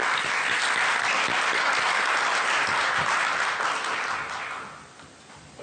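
Audience applauding. The clapping builds quickly, is loudest about a second in, and dies away by about five seconds.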